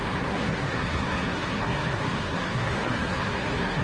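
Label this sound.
rushing noise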